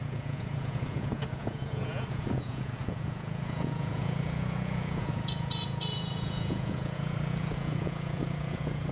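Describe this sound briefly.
The motorbike engine of a tuk tuk running steadily as it pulls the passenger carriage through street traffic.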